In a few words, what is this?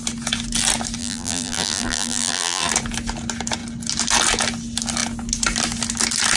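booster pack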